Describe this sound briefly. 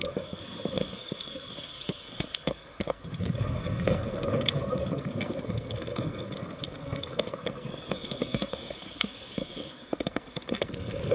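A diver breathing underwater through a scuba regulator: short hissing inhalations alternating with longer bubbling exhalations, about four breaths.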